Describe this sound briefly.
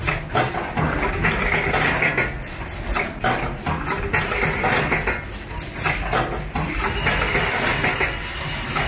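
Automatic power-cord coiling machine running through its cycle: repeated sharp clicks and clacks of its clamps and moving arm.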